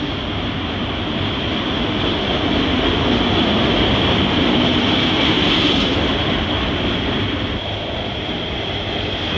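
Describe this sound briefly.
Freight train of autorack cars rolling past close by: a steady rumble and clatter of steel wheels on rail, with a high squeal held throughout.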